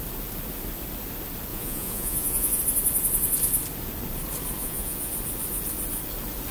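A bush cricket stridulating: a high-pitched pulsed buzz of about nine pulses a second that comes in about two seconds in, stays loud for about two seconds, then carries on fainter for another two. It sounds over a steady high insect hiss from the meadow.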